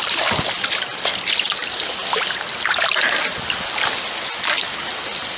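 Sea water lapping and trickling right at the camera at the surface, with small splashes and droplets. The sound cuts off abruptly near the end.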